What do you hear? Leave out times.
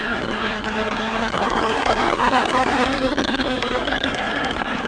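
Kawasaki ZX-6R inline-four sport bike engine running under way, with heavy wind noise.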